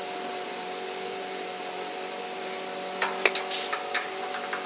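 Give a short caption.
A steady hum made of several fixed tones.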